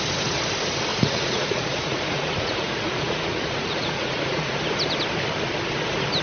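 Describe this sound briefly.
Steady rushing of water from cascading creek waterfalls, an even hiss.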